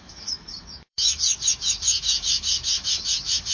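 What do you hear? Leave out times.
Small aviary finches, Gouldian finches among them, giving many short, high chirps and call notes.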